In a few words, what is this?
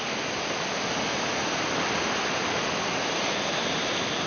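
ocean waves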